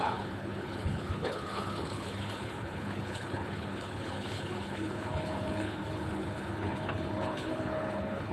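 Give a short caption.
A steady low hum, with light clicks and knocks scattered through it.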